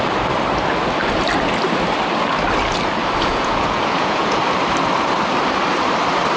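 Steady rush of flowing river water around a drifting fishing kayak, with a few faint light ticks in the first half.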